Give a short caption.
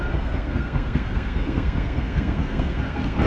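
Joban Line local electric train running along the line, heard from inside the passenger car: a steady low rumble of wheels and running gear, with scattered sharp clicks from the wheels on the track.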